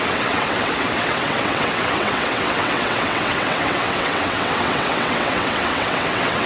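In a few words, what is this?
knocking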